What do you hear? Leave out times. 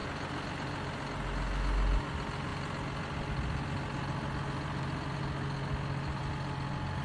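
Steady engine idling sound like a heavy vehicle's, an even hum without change.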